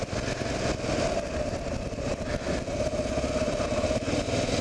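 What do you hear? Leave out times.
Single-cylinder engine of a 2009 Kawasaki KLR 650 motorcycle running steadily at low road speed, heard from a helmet camera along with a steady rush of noise.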